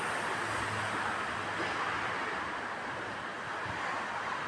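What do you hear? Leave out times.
Alstom AS-02 metro train standing at the platform with a steady running hum.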